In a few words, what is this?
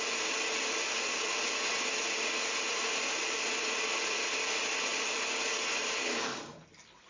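pressure washer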